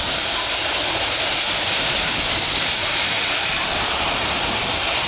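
An Icelandair Boeing 757-200's Rolls-Royce RB211 turbofans run at low power as the jet rolls along the runway, making a steady whine and rush.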